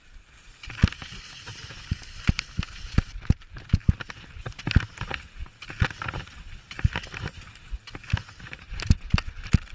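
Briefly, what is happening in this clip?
Cross-country skis hissing over the snow track with the repeated knock of ski poles planting as the skier strides along.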